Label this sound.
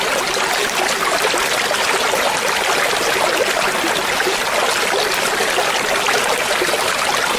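stream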